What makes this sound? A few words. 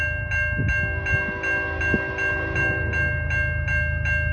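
crossing bell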